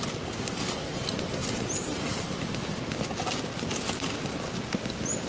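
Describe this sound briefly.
Dry vine rope and a thin bamboo strip rustling and ticking as they are handled, twisted and knotted, with light crackles of dry leaf litter underfoot.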